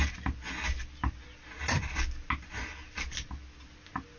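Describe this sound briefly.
Carving gouge cutting into linden wood by hand while roughing out a carved leaf: a run of short, irregular scraping cuts, with a few longer shaving strokes.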